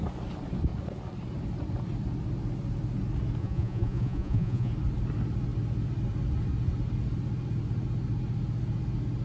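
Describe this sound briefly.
A car's engine running, heard from inside the cabin as a steady low hum.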